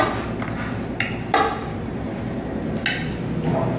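Metal spoon clinking against a glass bowl four times while marinade is spooned out, the loudest clink about one and a half seconds in.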